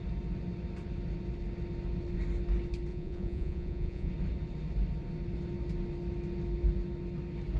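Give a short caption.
Jet engines of an Airbus A320-family airliner at taxi power heard inside the cabin: a steady hum with a low rumble from the wheels.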